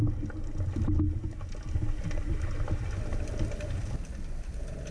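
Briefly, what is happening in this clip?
Underwater noise heard through a camera's waterproof housing as a freediver swims: a steady low rumble of moving water with scattered clicks and knocks.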